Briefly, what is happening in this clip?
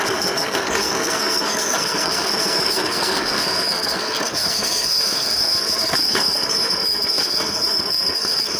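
Rail motorcar running along the track: its engine runs steadily under the wheel and rail noise.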